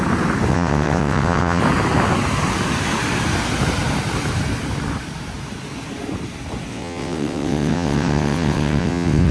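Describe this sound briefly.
Ocean surf at the shoreline: waves breaking and foamy swash rushing up the sand and drawing back, swelling and easing in slow surges. Wind buffets the microphone with a low rumble.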